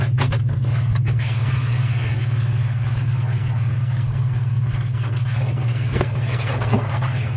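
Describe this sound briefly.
Gloved hand scrubbing a soapy kitchen countertop: a wet rubbing and scratching sound.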